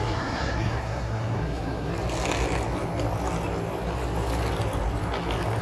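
HO scale model trains running past on the layout's track: a steady rumble of wheels on rails over a low motor hum.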